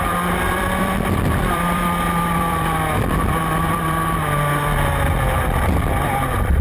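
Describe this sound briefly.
Rotax Mini Max 125cc two-stroke kart engine heard onboard at race pace. Its pitch drops off the throttle into corners and climbs again on acceleration, several times over.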